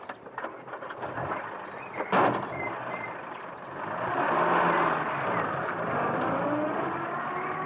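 A Land Rover's door slams shut once, then from about halfway through its engine runs and revs as the vehicle drives off, the pitch sliding down near the end.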